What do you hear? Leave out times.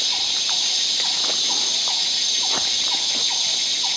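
Daytime rainforest insect chorus: a dense, steady high-pitched shrilling and buzzing from many insects at once.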